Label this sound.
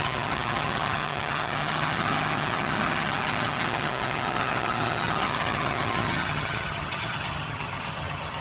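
tractor engine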